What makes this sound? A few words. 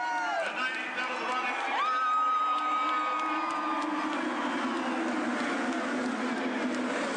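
race car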